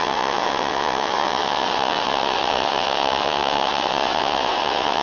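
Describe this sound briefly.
Water pouring over a low dam spillway: a steady, even rushing that does not let up.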